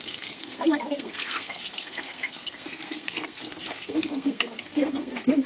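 Battered chops shallow-frying in hot oil in a wok, a steady sizzle thick with fine crackles.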